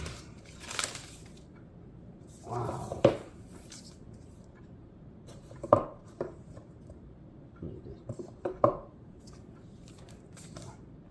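Cardboard and packaging handling while an Apple iPad Pro box is opened: the lid is slid off and the tablet's plastic wrapping is dealt with, giving a series of short scrapes, rustles and light knocks with pauses between them.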